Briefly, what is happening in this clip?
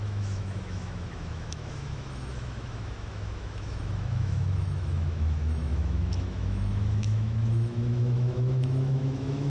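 Steady low rumble of road traffic.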